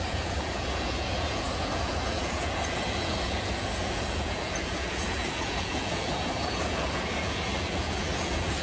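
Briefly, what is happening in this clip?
Mixed freight train's cars rolling past at close range: steel wheels running on the rails, a loud, steady noise.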